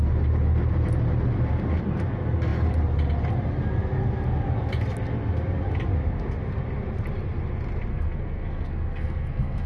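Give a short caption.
Scania K320UB city bus running under way, heard from inside the cabin.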